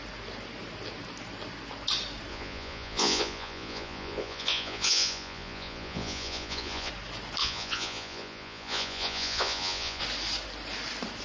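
Close-up eating sounds of fufu and egusi soup eaten by hand: wet mouth smacks and chewing, with a few sharp smacks about one and a half, two and a half and four and a half seconds in and softer, steadier chewing near the end.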